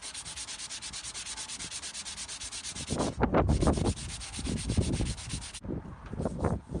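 Hand sanding a car body panel with a sanding block and 220-grit sandpaper. Fast, even back-and-forth scrubbing strokes give way, about halfway through, to slower, heavier, irregular strokes.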